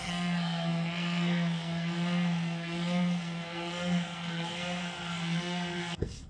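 Electric palm sander with 80-grit sandpaper running steadily, smoothing body filler on a repaired patch. It switches off near the end.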